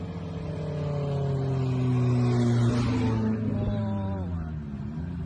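Car engine running, its pitch sinking slowly as it grows louder over the first half, then easing off, with a shorter rise and fall in engine note near the end.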